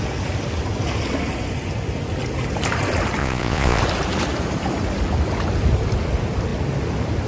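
Shallow ocean surf washing up the sand and swirling around rocks, with a brighter rush of foaming water over a rock about two and a half to three and a half seconds in. Wind buffets the microphone with a low rumble.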